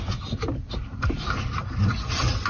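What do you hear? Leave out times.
Fingers rubbing and scraping on the plastic housing of a car's overhead map light assembly while a new rocker switch is worked into its slot.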